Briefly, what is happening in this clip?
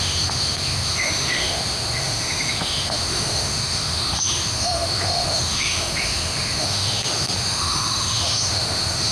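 Outdoor nature ambience of a steady high insect trill.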